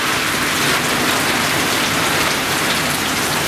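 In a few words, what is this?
rain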